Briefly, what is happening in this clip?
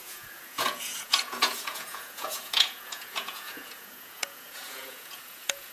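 Hands handling wires and plastic connectors inside a steel desktop computer case while the CPU fan's cable is connected.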